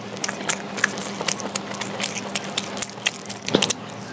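Close-up eating sounds of a man chewing and slurping a mouthful of masala Maggi instant noodles, with many wet mouth clicks and smacks, over a low steady hum.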